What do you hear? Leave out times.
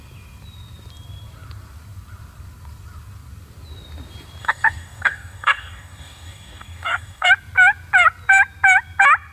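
Turkey yelps: four sharp notes.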